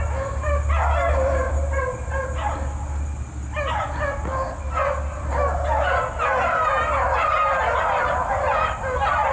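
A pack of about seven beagles baying on a rabbit's track, many hounds giving tongue at once in an overlapping chorus. The chorus swells louder about two-thirds of the way through.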